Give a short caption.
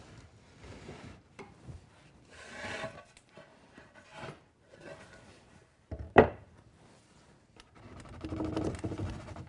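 Hardwood table legs and rails being dry-fitted, tenons rubbing and scraping into their mortises, with small clicks and a few sharp wooden knocks.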